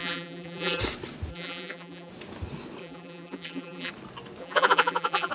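A person eating spicy instant noodles with chopped chillies, chewing close to the microphone with a few short noisy bursts early on. Near the end comes a brief burst of loud, rapidly pulsing voiced sound, a vocal reaction to the heat.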